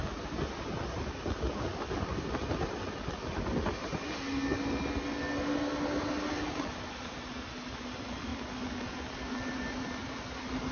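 KTM Duke 250 single-cylinder engine at highway cruising speed, heard from the rider's seat under heavy wind rush on the microphone. A steady engine note comes through about four seconds in and drops slightly in pitch and loudness about seven seconds in.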